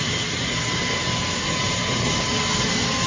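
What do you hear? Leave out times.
LC-130 Hercules turboprop engines (Allison T56) running.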